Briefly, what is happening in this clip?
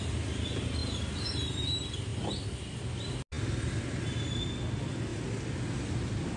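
Street traffic: motor scooters and cars running along a wet road, a steady low rumble.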